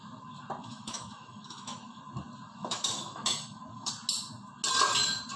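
Kitchen knife knocking on a wooden cutting board as squash is cut, with dishes clinking on the counter. A louder clatter comes about four and a half seconds in.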